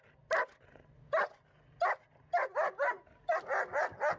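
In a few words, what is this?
dog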